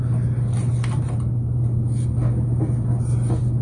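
A steady low hum with a few faint clicks scattered through it.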